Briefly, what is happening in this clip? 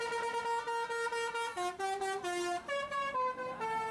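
A tour bus's telolet horn playing a fast tune of stepped notes, some short and some held.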